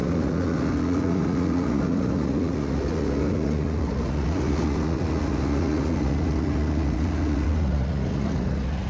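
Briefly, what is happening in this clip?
Side-by-side UTV engine running under way on a dirt trail, its pitch rising and falling with the throttle.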